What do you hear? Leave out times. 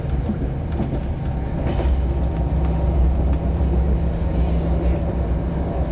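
Siemens Desiro diesel multiple unit heard from on board at speed: a steady low drone from the diesel engine and running gear, mixed with the rumble of wheels on the rails.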